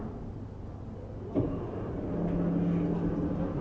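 Automatic sliding glass door's motor running with a steady hum, after a sharp click about one and a half seconds in.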